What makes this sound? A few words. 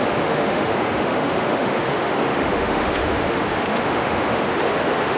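ocean waves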